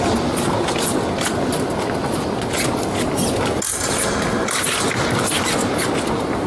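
Épée blades clicking and scraping against each other as two fencers probe on guard, faint over a low background, with a few sharp clicks about three and a half to five and a half seconds in.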